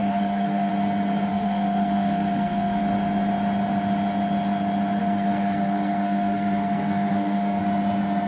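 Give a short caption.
Beko WMP511 washing machine in its final spin (800 rpm), the drum turning at a steady high speed with a constant motor hum and whine.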